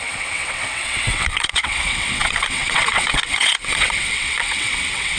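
Water slide ride heard through a GoPro in its housing. A steady hiss gives way, about a second in, to rushing water with a rapid run of sharp knocks and bumps against the slide.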